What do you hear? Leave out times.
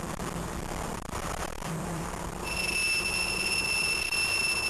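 City bus in motion, heard from inside.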